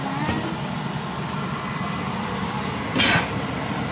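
A stainless steamer pot's glass lid set in place with a short clatter about three seconds in, over a steady background hum.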